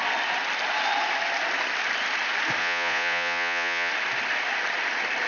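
Large audience applauding: a dense, steady round of clapping that holds at an even level throughout.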